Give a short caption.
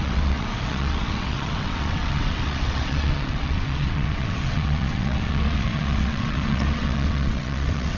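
Dirt-track modified race car's engine idling with a steady low rumble.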